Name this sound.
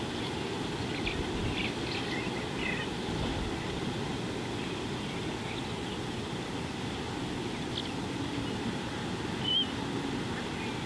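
bird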